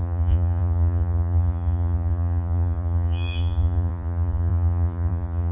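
Steady high-pitched insect chorus that does not let up, over a low rumble, with one brief faint chirp about halfway through.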